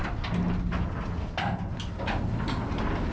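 Sectional garage door being lowered by hand, its rollers rumbling along the tracks with frequent irregular clicks and knocks from the rollers and hinges.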